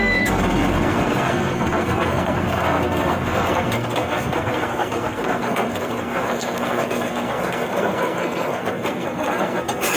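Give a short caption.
UPS beeper sounding as the unit is switched on.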